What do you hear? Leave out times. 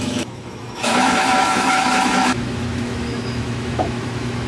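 Drill press running with a hole saw cutting through square steel tubing.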